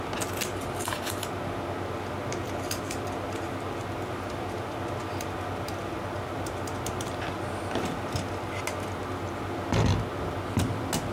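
Near-quiet room with a few light clicks and taps of small metal parts and a screwdriver being handled on a circuit board, then a louder knock about nine and a half seconds in, followed by two sharp clicks.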